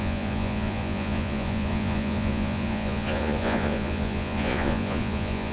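Steady low mechanical hum, with a few faint clicks about three to five seconds in.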